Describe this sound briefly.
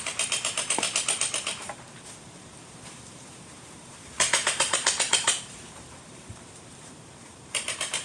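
Battery-powered electric gel ball blaster (Orbeez gun) firing on full auto.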